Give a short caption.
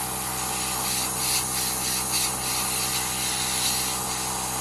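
Master Airbrush G22 spraying paint: a steady hiss of air over the even hum of its air compressor motor.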